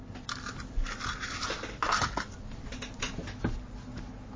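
Rustling and clicking of small items being handled off-camera at the repair bench, a run of short scrapes and crinkles with the loudest rustle about two seconds in, over a faint steady hum.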